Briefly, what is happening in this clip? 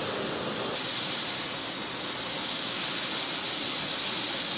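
Lockheed C-130J Super Hercules turboprop engines running on the ground.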